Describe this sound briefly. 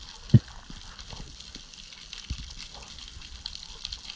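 Water sloshing and gurgling, broken by scattered clicks and two sharp knocks.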